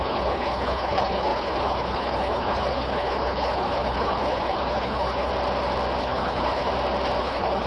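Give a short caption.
Sawmill's power engine running steadily with a constant drone.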